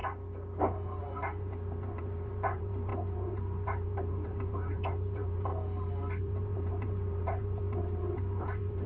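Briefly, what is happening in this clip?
A steady low electrical hum with faint, distant voices under it and a few scattered knocks.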